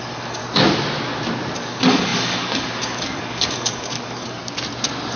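Small metal parts being handled: two knocks a little over a second apart, then a run of light metallic clinks and jingles.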